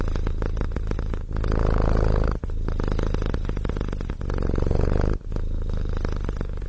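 Domestic cat purring loudly close up, a rough, continuous purr that swells and eases in turn about every second and a half as the cat breathes in and out.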